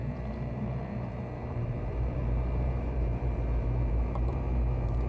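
Hayward HeatPro pool heat pump, with its compressor and condenser fan motor manually forced to run, starting up: a steady low hum that swells about one and a half seconds in, with a single click about four and a half seconds in.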